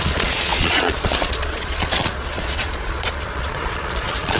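Plastic wrap and cardboard boxes rustling and crackling as a gloved hand digs through them, busiest in the first second, then a few scattered crinkles.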